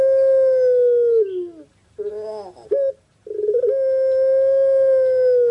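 Puter pelung dove (Streptopelia risoria) singing its long-drawn call: two long held notes, each dropping in pitch at its end, with a quick run of short notes between them.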